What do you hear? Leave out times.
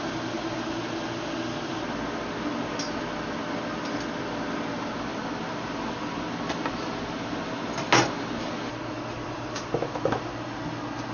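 Steady mechanical hum of kitchen equipment with a faint held tone.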